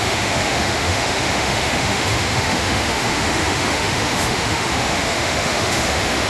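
Steady rushing of a fast, white-water forest river running high after heavy rain.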